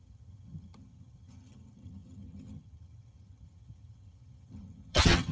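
A Tannerite-packed target filled with blue powder is shot and explodes: one sudden loud blast about four and a half seconds in, followed by a lingering rushing rumble.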